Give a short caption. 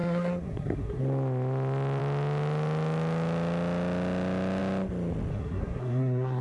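1976 Triumph TR6's 2.5-litre straight-six engine and exhaust.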